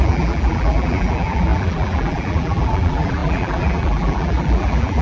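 Steady outdoor city ambience: a low, even rumble of traffic noise.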